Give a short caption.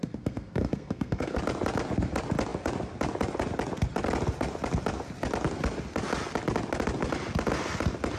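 Fireworks display.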